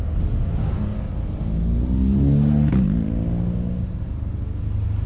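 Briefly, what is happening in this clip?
BMW F800GT parallel-twin motorcycle engine pulling the bike through hairpin bends.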